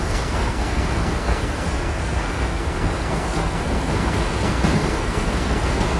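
Steady running noise inside a moving New York City Subway 6 train car: a deep rumble of wheels on the rails as the train travels along the elevated line.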